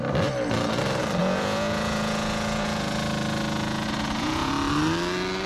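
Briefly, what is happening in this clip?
Yamaha Banshee quad's two-stroke twin engine, built with a 4mil China cylinder and carburettors, revving hard and running through the gears, its pitch rising and falling with the throttle.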